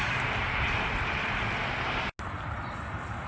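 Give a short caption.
Steady wind noise on the microphone.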